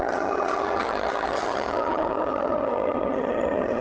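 Futsal game sounds in a large, echoing sports hall: a steady din of play, with a quick run of sharp knocks over the first second and a half as the ball and players hit the hard court.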